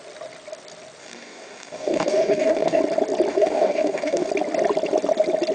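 Scuba diver exhaling through a regulator underwater: a loud stream of bubbles gurgling, starting about one and a half seconds in and lasting nearly four seconds. Under it are faint crackling ticks and a steady hum.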